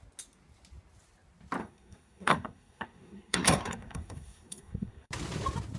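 Stable door being shut: a few knocks, with the loudest rattling clatter about three and a half seconds in, then a steady rush of wind noise on the microphone.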